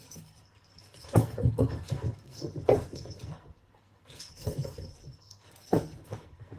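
Puppy playing with a tug toy on the floor: scattered knocks and scuffles, with a short puppy vocal sound about three seconds in.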